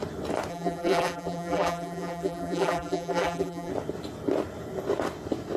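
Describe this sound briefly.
A person biting and chewing pieces of a fired terracotta clay pot.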